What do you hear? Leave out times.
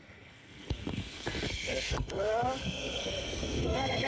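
A person crying out in high, wavering, wordless cries while speeding down a zipline, over a rushing noise.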